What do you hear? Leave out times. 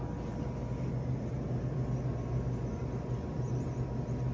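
Steady low hum of a large store's indoor background machinery, with a faint steady high tone over it.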